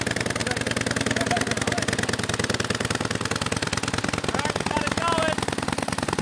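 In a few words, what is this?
motorcycle engine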